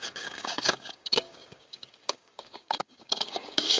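A camera shutter clicking several times at irregular intervals, with rustling handling noise that thickens near the end.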